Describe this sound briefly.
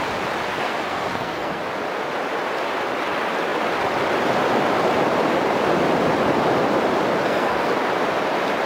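Small waves breaking and washing up over a sandy shore.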